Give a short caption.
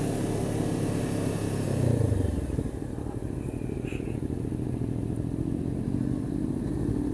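Honda CB500X parallel-twin engine pulling steadily uphill under wind rush.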